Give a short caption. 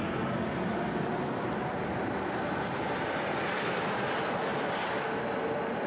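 Electric tram running along its track, heard from inside the car.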